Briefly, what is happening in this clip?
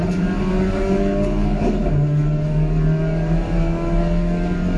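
Inside the cabin of a Dacia Logan Cup race car at racing speed: the engine note climbs through the gears and steps down at each shift.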